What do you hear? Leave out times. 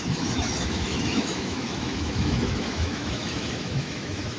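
Freight train of autorack cars rolling past close by.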